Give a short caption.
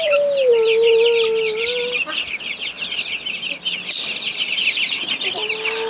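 A flock of young chicks peeping continuously, many short high cheeps overlapping.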